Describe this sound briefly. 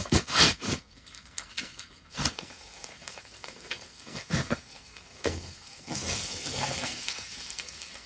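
Food sizzling in a pan on a camp stove.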